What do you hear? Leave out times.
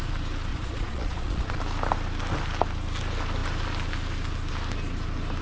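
A car driving slowly on a rough gravel road: a steady low drone of engine and tyres.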